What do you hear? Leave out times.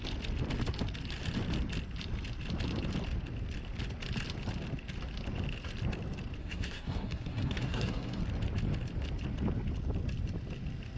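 Wind rumbling on the microphone of a camera riding on a moving bicycle, with tyre and road noise and many small rattles and knocks over the road surface.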